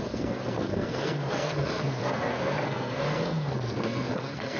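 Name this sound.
tractor engine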